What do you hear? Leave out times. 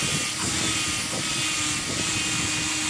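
Electric angle grinder with a sanding disc grinding the steel of an axe head: a steady motor whine, with rasping that comes and goes as the disc is pressed onto the metal and lifted off.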